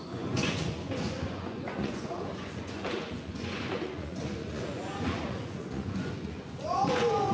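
Foosball play on a Garlando table: the ball knocking against the men and walls, and rods clacking, in a large echoing hall. Near the end a voice calls out loudly.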